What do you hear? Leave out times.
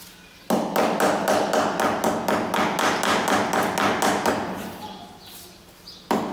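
A skirting tile being tapped with a hammer to bed it into the mortar behind it.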